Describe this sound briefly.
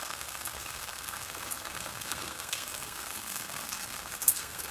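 Steady rain falling, an even hiss with scattered tapping drops.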